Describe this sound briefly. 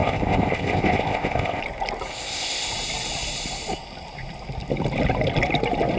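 Scuba diver breathing through a regulator underwater, about three slow breaths.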